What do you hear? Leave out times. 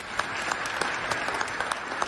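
The chamber orchestra's final held chord with oboe dies away in the church's reverberation.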